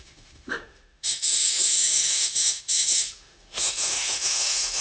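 Aerosol electrical contact cleaner sprayed in three hissing bursts, starting a little over a second in, with brief pauses between them.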